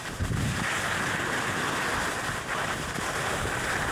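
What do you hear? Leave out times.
Skis scraping and hissing over hard-packed groomed snow on a downhill run, with wind buffeting the microphone in uneven gusts.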